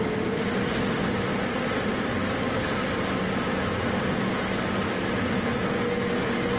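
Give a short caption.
Steel coil slitting line machinery running.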